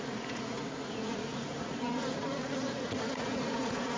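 Many honeybees buzzing over the open comb of a top bar hive, a steady dense hum of wings. The colony is stirred up by the opening, with angry guard bees in flight. Two brief clicks come a little after three seconds in.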